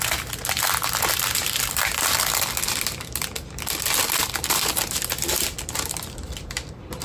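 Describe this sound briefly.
Plastic packaging crinkling as the small bags of diamond-painting drills are handled and opened.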